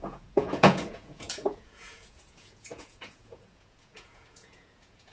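A few light clicks and knocks of small objects being handled off to the side, the loudest a little over half a second in, then quiet room sound.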